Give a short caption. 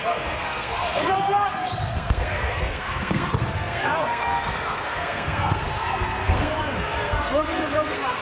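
Players' voices shouting and talking over one another in a large gym, with rubber dodgeballs thudding on the hardwood court at irregular moments during play.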